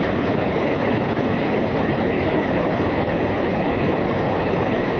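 Steady rush of wind and road noise from a 2009 Harley-Davidson Fat Boy cruising at highway speed, with its engine under it, picked up by a helmet-mounted camera.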